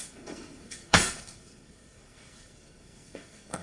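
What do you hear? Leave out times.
Off-camera handling noises.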